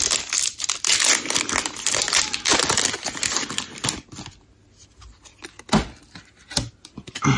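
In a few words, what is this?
foil wrapper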